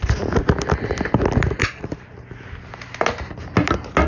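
Handling noise from a phone being moved about: a quick run of clicks and knocks for about two seconds, a short lull, then more knocks near the end.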